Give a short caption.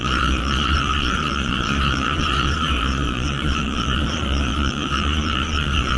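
A dense chorus of many frogs calling at once, their calls overlapping into a steady, fast-pulsing trill.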